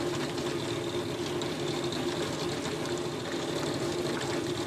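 Red Lion electric cement mixer running, its drum tumbling lumps of hickory charcoal: a steady motor hum under a constant rattling clatter of charcoal pieces knocking together and against the steel drum.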